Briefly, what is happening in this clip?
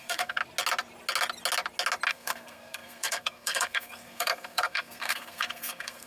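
Small metal-headed hammer tapping the wooden handle of a round gouge in quick runs of light strikes with short pauses between them, the gouge cutting round hollows into the carved wooden panel.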